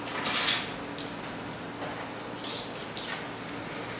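Willow wands being handled and pushed down into a bucket of packed dirt: soft scraping and rustling in short bursts, the loudest about half a second in.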